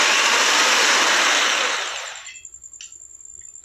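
Handheld electric drill with a step drill bit in its chuck, run briefly with no load: the motor spins up at once, runs for about a second, then winds down over the next second or so. Two faint clicks follow near the end.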